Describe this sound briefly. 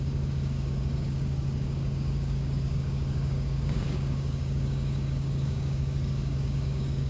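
Helicopter in flight heard from inside the cabin: a loud, steady engine-and-rotor drone with a low hum and a faint high whine above it.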